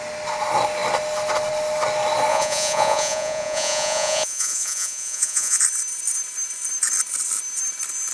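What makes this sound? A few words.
vacuum cleaner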